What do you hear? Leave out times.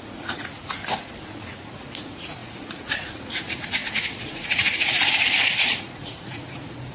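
Clear slime being stretched and squeezed between the fingers, giving off scattered sticky clicks and crackles.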